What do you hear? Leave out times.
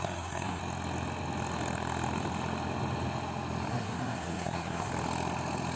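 Deutz-Fahr 3035E tractor's diesel engine running steadily under load as it pulls a nine-tine cultivator through dry soil.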